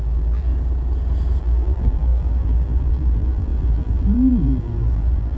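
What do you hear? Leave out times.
Steady low rumble of an idling semi-truck diesel engine heard from inside the cab.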